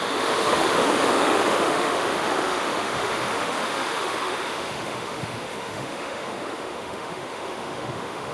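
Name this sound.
surf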